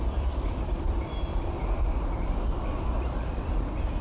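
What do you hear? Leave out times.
Steady, high-pitched insect drone over a low outdoor rumble.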